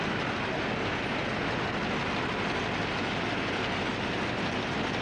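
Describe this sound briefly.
Cotton spinning-mill machinery running: many textile frames going at once, giving a steady, dense mechanical din with no pauses.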